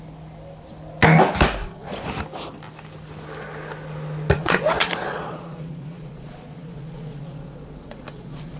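A .22 Weihrauch HW99S spring-piston break-barrel air rifle fires once about a second in, a sharp crack with a knock right after. A few seconds later comes a quick run of sharp metallic clicks as the rifle is handled and the barrel broken for cocking.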